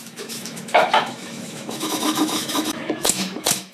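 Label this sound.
nail gun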